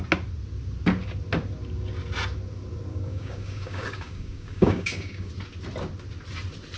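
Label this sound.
oil jug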